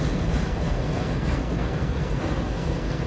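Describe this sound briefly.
Freight train of boxcars rolling across a steel girder railroad bridge: a loud, steady rumble and clatter of wheels on the rails.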